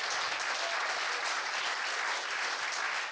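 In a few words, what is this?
audience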